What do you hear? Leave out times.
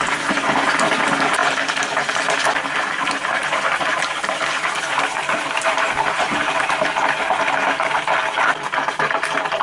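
Spiced, flour-coated chicken thigh deep-frying in hot oil in a small saucepan: a dense, steady sizzling crackle of bubbling oil.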